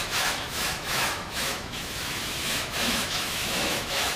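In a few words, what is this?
hand tool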